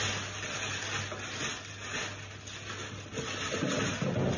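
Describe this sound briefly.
Rummaging through kitchen things out of sight: rustling, with a few light knocks and clatters as items are moved.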